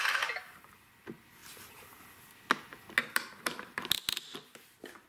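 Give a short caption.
Hard plastic of a VTech Sit-to-Stand Ultimate Alphabet Train clicking and tapping as it is handled and its hinged picture pages are swung.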